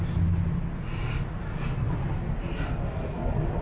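Footsteps on a pavement, about one step every three-quarters of a second, over a steady low rumble.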